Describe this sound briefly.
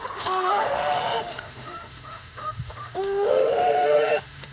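A flock of backyard chickens clucking.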